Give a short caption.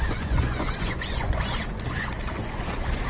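Wind buffeting the microphone and choppy sea water lapping and splashing against a fishing kayak's hull, with a few scattered clicks.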